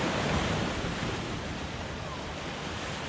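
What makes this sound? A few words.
ocean waves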